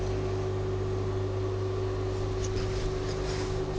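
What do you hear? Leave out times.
Cloth being handled and folded with faint rustles, over a steady low electrical hum.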